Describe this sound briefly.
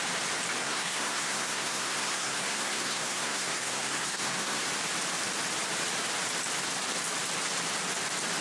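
Steady rain falling on a lawn, a concrete sidewalk and a puddle, with individual drops ticking sharply here and there.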